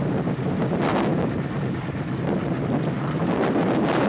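Wind buffeting the microphone: a steady rushing noise, with stronger gusts about a second in and again near the end.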